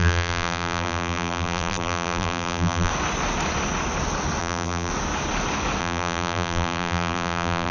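Steady low rumble of distant urban background noise, like far-off traffic or aircraft, with a few brief falling squeaks: one just after the start, two about two and a half seconds in, and a quick high one near the end.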